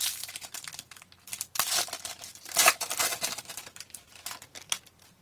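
Foil trading-card pack being torn open and crinkled by hand, a dense crackling rustle that stops about five seconds in.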